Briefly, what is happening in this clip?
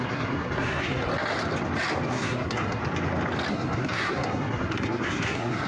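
Concrete mixer running steadily with gravel and cement churning in its drum, over repeated short scrapes of shovels working wet concrete on the roof slab.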